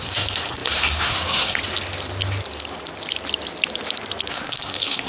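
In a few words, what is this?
spoon and bowl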